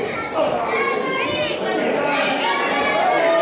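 Wrestling crowd, children's voices among them, shouting and chattering in a large hall.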